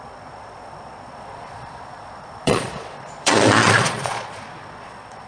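A 20-gauge single-shot break-open shotgun firing a rifled slug: one loud shot a little past halfway, ringing on for most of a second. A shorter, quieter crack comes just under a second before it.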